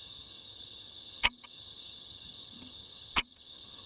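Steady high chorus of crickets and other night insects, broken by two loud, sharp clicks about two seconds apart, the first about one and a half seconds in.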